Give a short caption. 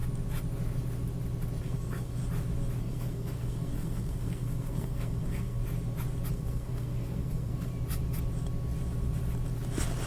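Flat watercolor brush stroking and scrubbing wet paint across cold-pressed watercolor paper.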